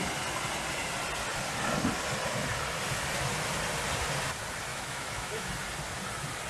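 Steady rushing of a small waterfall pouring over a concrete dam wall into a creek pool. The rushing drops slightly in level about four and a half seconds in.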